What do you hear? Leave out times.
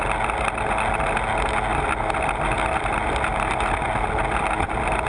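Sea-Doo personal watercraft running steadily at speed, its engine drone mixed with the rush of spray and water over the hull, heard from a camera mounted on the craft's nose.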